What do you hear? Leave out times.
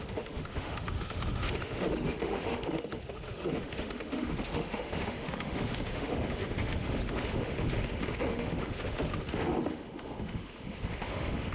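Mountain bike being ridden over a rough trail: wind buffeting the microphone and tyres rolling on dirt and rock, with frequent knocks and rattles from the bike.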